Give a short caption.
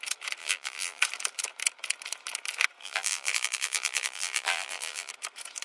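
A socket wrench ratchet clicking fast and continuously while tightening the nuts on a stainless stanchion base's through-bolts from under the deck.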